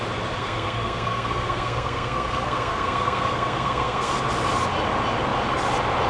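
Metro train rumble, steady and growing slowly louder, with a high whine that dips slightly in pitch near the end.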